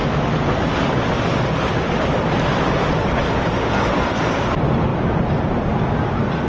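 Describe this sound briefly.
Boat engines running, mixed with water noise and faint voices.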